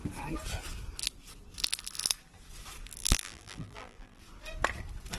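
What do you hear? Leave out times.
Irregular scraping, crackling and clicking of a gloved hand picking at loose mortar and debris in the gap between brickwork and the top of a uPVC window frame.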